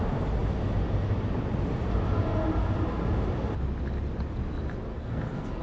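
Wind rumbling on the microphone of a moving bicycle, over city traffic noise. The upper hiss thins out about three and a half seconds in.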